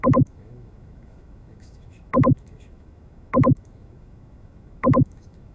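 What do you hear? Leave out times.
Computer mouse clicks.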